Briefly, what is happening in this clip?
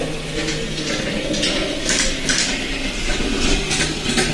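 N gauge Class 68 model locomotive running on the track.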